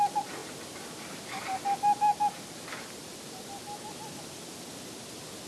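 An owl hooting: three quick runs of short, clear hoots, about seven a second, each run rising slightly in pitch and the last one fainter.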